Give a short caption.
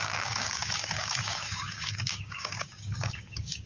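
A woven plastic sack around a durian seedling's root ball rustling and crackling with small clicks as it is handled and stitched shut with string.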